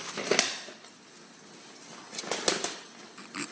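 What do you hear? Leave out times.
A French bulldog nosing, biting and shoving a half-deflated vinyl beach ball across a concrete floor: irregular crinkling and bumping, with a handful of sharp knocks.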